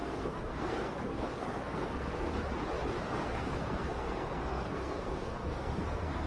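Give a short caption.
Burning fire poi whooshing as they are swung in circles: a steady rushing noise with faint swishes recurring in a loose rhythm.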